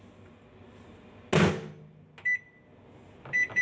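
Magic Chef microwave oven door shut with a single loud clunk about one and a half seconds in, followed by keypad beeps: one short beep about a second later and two quick beeps near the end as the cooking time is entered.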